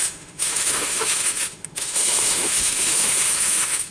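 Aluminium foil crinkling as it is crumpled and pressed down over a bowl, in several stretches broken by short pauses.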